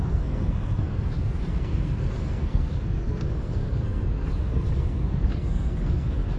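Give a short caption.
Footsteps on a concrete walkway over a steady low outdoor rumble, with a few faint ticks higher up.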